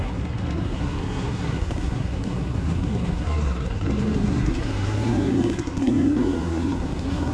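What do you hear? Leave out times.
Enduro motorcycle engine running under way.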